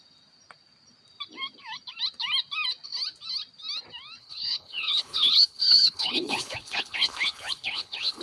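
An animal calling in rapid chattering runs of short, pitch-bending notes, many a second, starting about one and a half seconds in and stopping shortly before the end. Under it runs a steady high insect drone.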